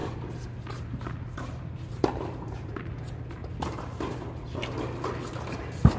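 Tennis balls struck by rackets and bouncing on an indoor hard court: a scattered series of sharp pops over a steady low hum. A heavy thump close by, about six seconds in, is the loudest sound.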